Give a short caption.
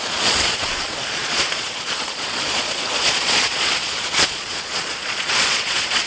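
Foil emergency survival blanket crinkling steadily as it is handled.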